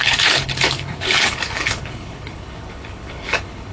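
Foil Pokémon booster pack wrapper crinkling and tearing in the hands, in a few bursts over the first two seconds, then a single light click near the end.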